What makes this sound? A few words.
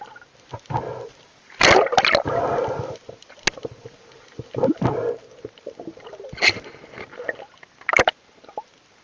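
water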